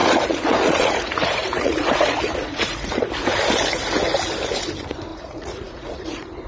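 Footsteps splashing through shallow water running down a waterlogged, grassy trail, with wet grass brushing past. The splashing is loudest at first and eases off about five seconds in.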